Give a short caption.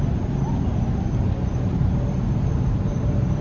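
An insect's steady high-pitched trill with a faint pulsing, over a steady low rumble of outdoor background noise.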